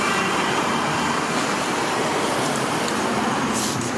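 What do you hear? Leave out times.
Steady, continuous noise of freeway traffic, an even wash of tyre and engine sound with no single vehicle standing out.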